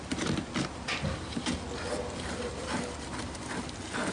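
A cat chewing a piece of pizza in a cardboard pizza box: faint, quick clicks and smacks in the first couple of seconds, then softer, scattered ones.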